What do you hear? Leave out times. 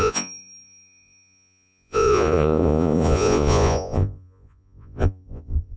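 5-inch FPV racing quadcopter's brushless motors whining as heard from its onboard camera.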